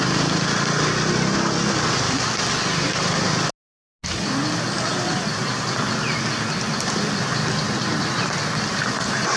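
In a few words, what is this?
vehicle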